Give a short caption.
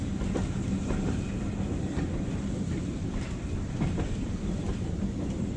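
Heritage steam train's carriage running along the track, heard from a carriage window: a steady low rumble of the wheels on the rails with scattered clacks over rail joints.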